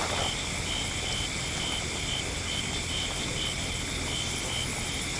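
Night insects, crickets, chirping: a short high chirp repeating about twice a second over a steady insect drone, with a low rumble underneath.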